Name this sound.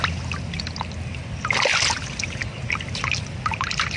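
water splashing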